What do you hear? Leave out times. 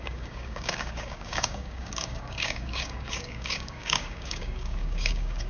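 A golden retriever puppy biting and chewing raw napa cabbage leaves.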